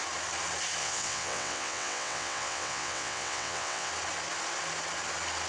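Room tone: a steady low hum under an even hiss, with one faint short sound about half a second in.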